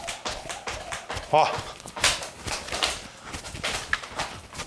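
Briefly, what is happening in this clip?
Jump rope skipping on a rubber gym floor.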